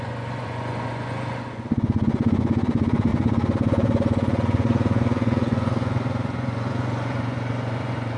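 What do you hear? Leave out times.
ATV engines running as the four-wheelers ride along a dirt track.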